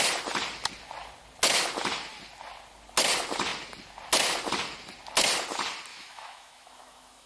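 Beretta 92FS 9mm pistol firing five single shots about a second or more apart, each ringing out briefly. The rounds are cheap local ammunition, and the last shot empties the magazine.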